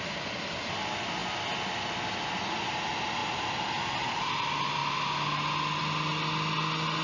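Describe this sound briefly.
BMW 4 Series running on a roller dynamometer test stand: a steady whirring of engine and rollers.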